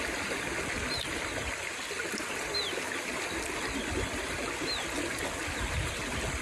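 Shallow river water running steadily over rocks. A faint, short, high falling note repeats every second or two above it.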